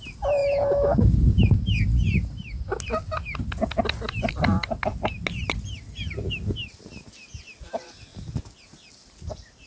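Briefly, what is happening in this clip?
Chickens clucking, with many short high chirping calls.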